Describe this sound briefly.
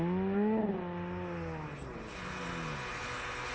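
Snowmobile engine revving, rising and falling in pitch several times.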